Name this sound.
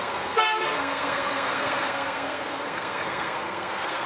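vehicle horn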